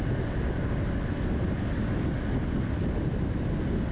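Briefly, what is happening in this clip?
Car driving: steady engine and tyre-on-road noise, heaviest in the low end.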